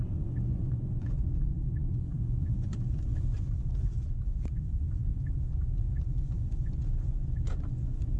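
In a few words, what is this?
car interior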